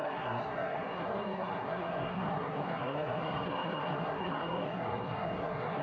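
Twin jet engines of an Embraer E-Jet regional jet running at taxi power: a steady rush with a steady whine held on top.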